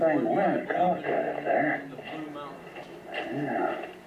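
A person talking, heard played back through the speaker of a screen showing a camcorder film.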